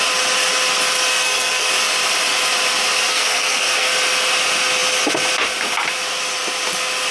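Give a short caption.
2B 18-litre wet and dry shop vacuum running steadily with its bare hose sucking up sawdust, with occasional clicks.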